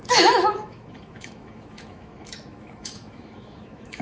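Close-up eating sounds: crispy fried chicken being bitten and chewed, with faint scattered crunches. About half a second in there is a short, louder vocal sound with a wavering pitch.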